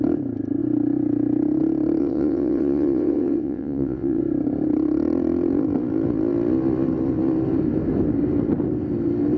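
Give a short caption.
Sport quad bike's engine running hard at race pace, its revs rising and falling and dipping briefly a few times. Knocks and rattles come from the machine on the rough dirt track.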